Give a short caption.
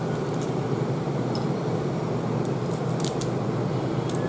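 Cooked shrimp shell crackling in many small, irregular clicks as it is peeled apart by hand, over a steady background hum.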